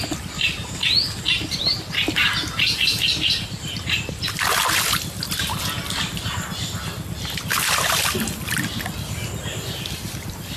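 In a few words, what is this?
rooster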